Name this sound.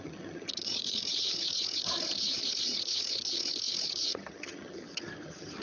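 fishing reel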